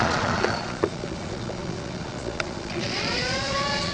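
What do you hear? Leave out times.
Small electric RC plane's propeller motor buzzing in the air.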